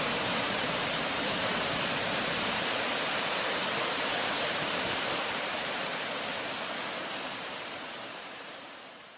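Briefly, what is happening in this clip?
Water pouring over a stepped cascade of rock ledges into a pool: a loud, steady rush.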